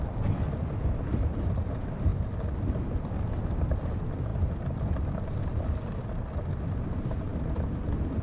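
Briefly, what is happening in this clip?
Wind buffeting the microphone.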